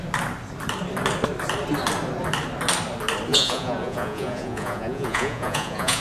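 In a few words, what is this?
table tennis ball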